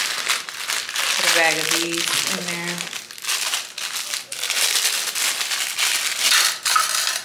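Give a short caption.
A plastic bag crinkling and small plastic pieces clicking and clattering in a clear acrylic tray as disposable lash glue rings are refilled by hand.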